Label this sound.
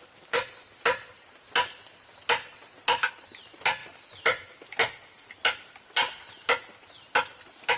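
knife chopping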